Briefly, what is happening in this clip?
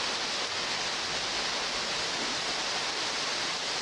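Heavy rain pouring steadily onto leafy trees: a dense, even hiss with no letup.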